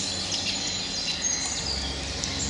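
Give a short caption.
Several wild songbirds singing and chirping, with many short high calls and quick trills.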